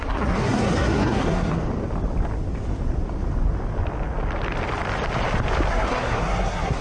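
Small waves washing into the shallows over a pebble beach, swelling and easing as they come in, with heavy wind buffeting on the microphone.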